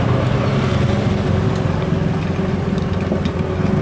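A motor running steadily with a low hum, with a few faint clicks over it.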